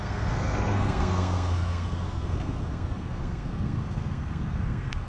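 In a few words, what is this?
vehicle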